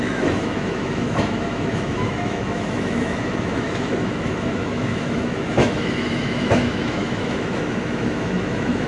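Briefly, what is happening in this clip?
Red Indian Railways LHB passenger coaches rolling past close by: a steady rumble of wheels on the rails, broken by a handful of short sharp clanks.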